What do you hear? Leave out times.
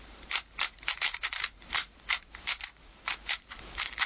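MoYu AoLong V2 GT 3x3 speedcube being turned fast through a solve. Its loosely tensioned plastic layers click and clack in rapid bursts with short pauses between them.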